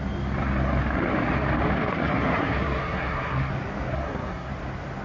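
Fireworks crackling in a dense, continuous wash over a low rumble, swelling in the first seconds and then fading as the display thins out.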